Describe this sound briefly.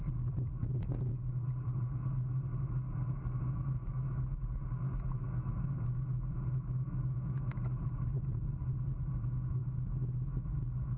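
Steady wind buffeting and road rumble on a handlebar-mounted GoPro as a road bike rides at about 20 mph.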